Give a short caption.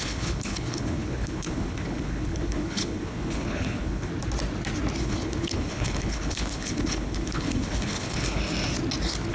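Origami paper being folded, creased and fitted together by hand.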